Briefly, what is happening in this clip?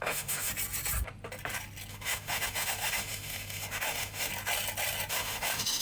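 A stiff hand brush scrubbing flaking red paint and rust off the sheet-metal body of a vintage tin flashlight, in rapid scratchy back-and-forth strokes.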